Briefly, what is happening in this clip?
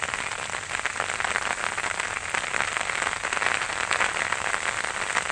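Steady rain falling on leafy plants and a wet field.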